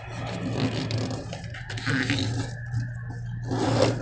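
A sheet of origami paper rustling and rubbing as it is folded diagonally in half by hand and the crease is pressed down, with a low steady hum underneath.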